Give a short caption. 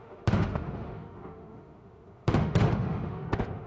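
Japanese aerial firework shells bursting.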